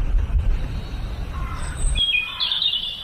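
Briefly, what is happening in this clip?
Birds calling by a river: a run of about six repeated calls, evenly spaced and fading away.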